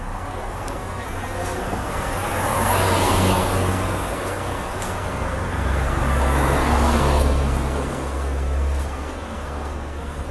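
Road vehicles passing on a quiet street, one after another. A car's rush of tyre noise swells and fades about two and a half seconds in. A second vehicle with a deep engine rumble then passes from about five and a half to eight and a half seconds in.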